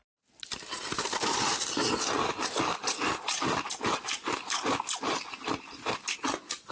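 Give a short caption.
Close-miked crunching of crushed ice being bitten and chewed, a dense run of sharp crackles.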